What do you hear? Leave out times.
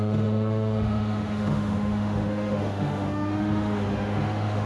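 Atlas 80V brushless cordless mower's electric motor and blade running steadily while cutting tall, thick grass. It gives a continuous hum whose pitch sags and recovers slightly as the load changes.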